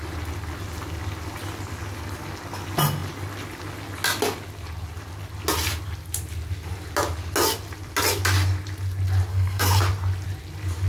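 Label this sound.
wok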